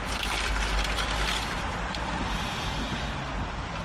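Low, steady vehicle rumble heard from inside a van cab, a little louder in the first second and a half, with a few sharp crackling clicks over it early on.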